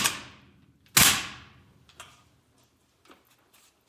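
An AK-pattern rifle fitted with a Magpul Zhukov folding stock is banged down hard onto a concrete floor twice, once at the start and again about a second later. Each whack is a sharp crack that rings off briefly. A few faint clicks and rattles from handling the rifle follow.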